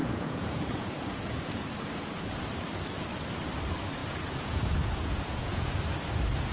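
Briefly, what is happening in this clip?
Steady rushing of small waterfalls cascading into rock pools in a shale gorge.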